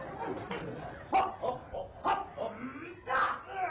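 A man's voice giving a handful of short, sharp, high yelps, the last and longest near the end.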